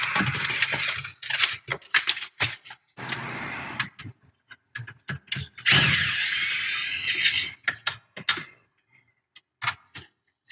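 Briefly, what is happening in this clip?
Clicking and rattling of wire harnesses and plastic parts being handled.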